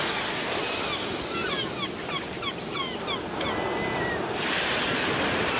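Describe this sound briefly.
Ocean surf: waves washing in and ebbing in four slow swells.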